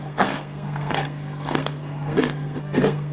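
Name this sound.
chewing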